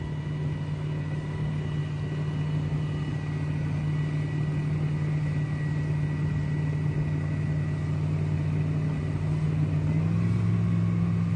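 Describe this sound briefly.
Mercury 115 hp Pro XS four-stroke outboard running steadily at speed.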